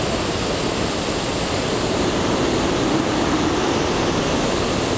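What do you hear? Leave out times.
Loud, steady rush of freefall wind buffeting the microphone during a wingsuit flight.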